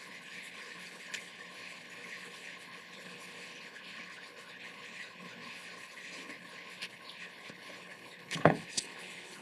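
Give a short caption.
Steady low hiss with a faint hum.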